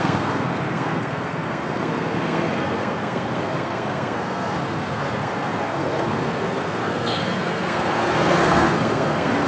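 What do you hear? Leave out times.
Road traffic.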